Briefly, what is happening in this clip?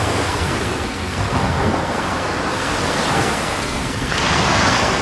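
Small sea waves washing onto a sandy beach.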